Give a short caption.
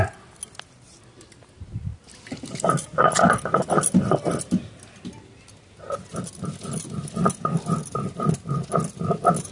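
Stone grinding turmeric on a flat stone grinding slab (shil-pata).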